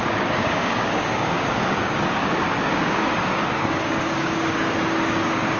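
Airbus A330-200 airliner taxiing, its jet engines giving a steady, even rush of noise. A faint steady tone joins about three and a half seconds in.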